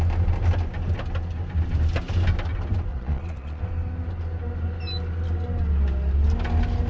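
Komatsu 931.1 forest harvester running under load, with a steady low engine rumble and hydraulics. Sharp cracks and knocks come from the C93 harvester head working a big spruce.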